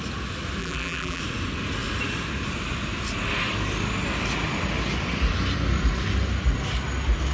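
Street ambience: motor traffic running by steadily, with uneven low thumps over it in the second half.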